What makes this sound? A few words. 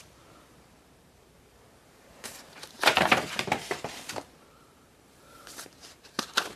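paper sleeves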